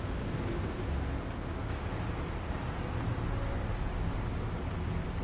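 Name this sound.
traffic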